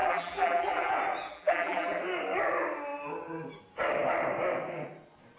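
Three-month-old Irish wolfhound puppy 'singing': a run of long, drawn-out calls, about three in a row with short gaps between, each starting loud and fading away.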